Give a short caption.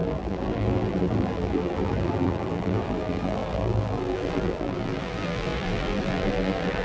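Air ambulance helicopter flying low overhead, its engine and rotor sound loud and steady.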